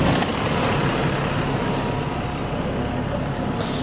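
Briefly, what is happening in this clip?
Bus engines running as buses drive through the station, the engine note rising and falling as one pulls away, over traffic noise.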